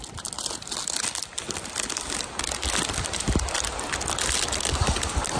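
Clear plastic snack wrapper crinkling in the hands as it is handled and pulled open, a dense run of crackles.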